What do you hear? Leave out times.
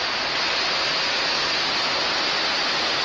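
PET bottle label remover machine running with plastic bottles churning inside it: a loud, steady rushing noise that holds level throughout.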